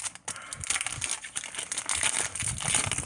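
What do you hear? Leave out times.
Foil wrapper of a Pokémon trading card booster pack crinkling in the hands and being torn open, a rapid run of crackles.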